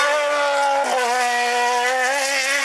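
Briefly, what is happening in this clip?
Fiat 126 hillclimb prototype's Suzuki motorcycle engine revving hard, its pitch repeatedly climbing and dropping as it shifts gear and lifts off through the slalom.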